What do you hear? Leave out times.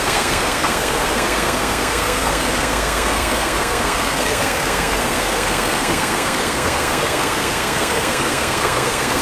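Aquarium bubbling: a stream of fine air bubbles rising through the tank water and breaking at the surface, a steady hiss.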